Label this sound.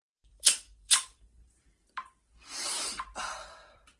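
handling noise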